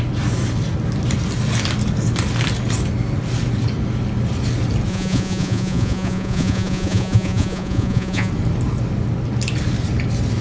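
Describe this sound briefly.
Two people chewing large mouthfuls of a quadruple-patty Whopper burger: wet, squishy mouth sounds with scattered short crackles, over a steady low hum.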